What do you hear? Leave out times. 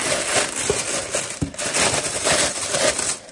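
Clear plastic wrapping film crinkling and crackling as it is pulled and unwound off a fabric lampshade.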